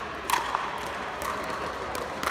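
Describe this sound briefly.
Pickleball paddles striking the plastic ball.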